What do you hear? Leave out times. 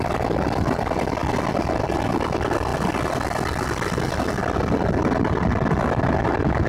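Helicopter's turbine engine and rotor running steadily, heard from inside the cabin.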